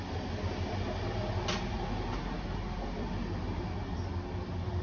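Passenger express train running at speed, heard from inside the carriage as a steady low rumble of wheels on the rails, with a single sharp click about one and a half seconds in.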